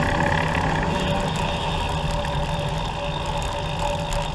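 Steady road and rolling noise from a recumbent trike on the move: a low even hum with a faint steady whine above it.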